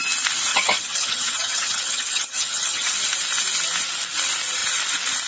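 Cubed vegetables and sliced onion frying in oil in a metal wok over a wood fire: a steady sizzle, with a few scrapes and clicks of a metal spatula stirring in the first second.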